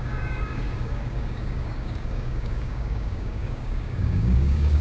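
Street traffic noise: a steady low rumble of road vehicles, growing louder near the end.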